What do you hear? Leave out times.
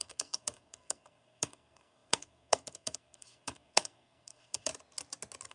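Fingers typing on a low-profile white computer keyboard: a fast, irregular run of light key clicks.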